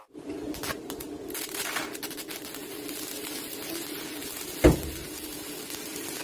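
Stick (arc) welding a steel pipe onto a steel plate: the electrode's arc crackles steadily, starting about half a second in and stopping near the end, with one sharp pop about four and a half seconds in.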